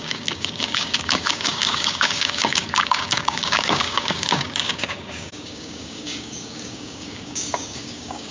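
A metal fork beating eggs in a plastic bowl: quick clicking taps, about five a second, that stop about five seconds in.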